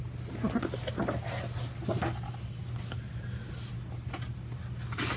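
Handling of a picture book as it is lowered: soft paper rustles and light knocks, the sharpest about two seconds in and a few more near the end, over a faint steady hum.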